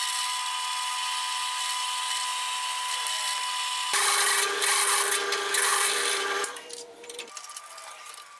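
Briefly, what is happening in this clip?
Drill press motor running steadily while a twist bit drills holes through a thick steel plate, in two long bouts that each end in a louder stretch of cutting. Between the bouts come quieter clicks and rattles of drill bits being handled and changed.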